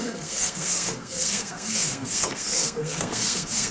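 A baby's hand rubbing back and forth across a plastic high-chair tray, making rhythmic swishing strokes about three times a second.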